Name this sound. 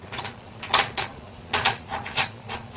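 hand tool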